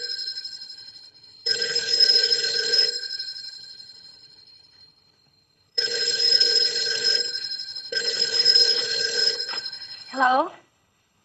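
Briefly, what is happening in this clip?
Telephone bell ringing on a rotary desk telephone.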